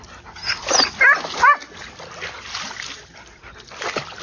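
A dog giving quick, high yelping barks: a cluster of three about a second in, the last two the loudest, and one more near the end.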